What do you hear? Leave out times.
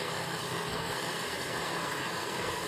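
Heavy mining machinery running under work: a large diesel engine held at a steady speed, an even, constant drone with a steady low hum.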